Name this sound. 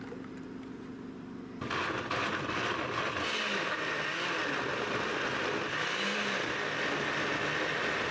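blender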